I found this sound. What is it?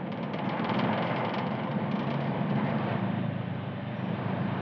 Soundscapes > Urban
Tree branches in a shredder. Recorded on phone.